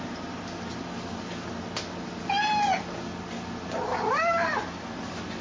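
House cat meowing twice: a short meow about two seconds in, then a longer one about a second later that rises and falls in pitch.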